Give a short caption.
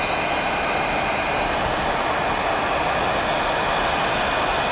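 Electric heat gun running steadily, blowing hot air onto an old Honda mower automatic-choke thermowax to make the wax inside expand. An even fan-and-air rush with a faint high whine.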